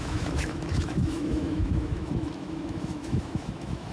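Wind rumbling on the microphone, with a few short rustles and flaps of a military poncho being pulled over a bivy bag on the ground.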